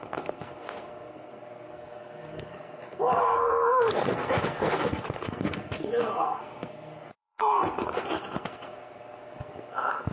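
A person's voice making loud wordless vocal sounds, with no words, for about four seconds starting about two and a half seconds in, cut by a brief dropout and followed by one more short burst. Light knocks and clicks of the toy being handled come before and through it.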